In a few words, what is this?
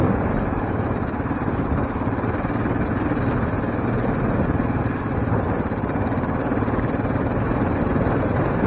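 ATV engine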